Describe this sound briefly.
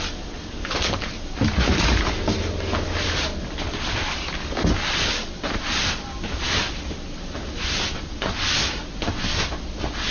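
Leather hides being handled.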